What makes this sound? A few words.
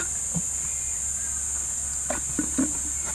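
primer pump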